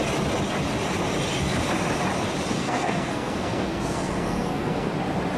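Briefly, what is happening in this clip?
Southern Class 377 Electrostar electric train on the rails.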